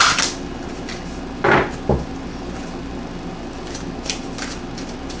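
A few short knocks and clatters of objects being handled and set down on a table. The loudest comes just after the start and another about one and a half seconds in, followed by a soft thud and a few faint ticks.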